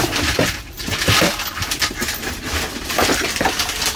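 Handling noise from an oxygen hose and its metal end fitting: rustling with a few sharp clicks and knocks, the loudest about one and a half seconds in and again near the three-second mark.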